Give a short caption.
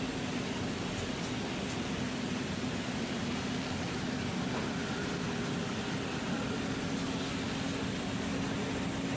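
Machinery of a running rubber hose extrusion line: a steady hum with an even hiss over it.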